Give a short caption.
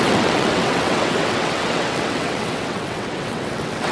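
Ocean surf.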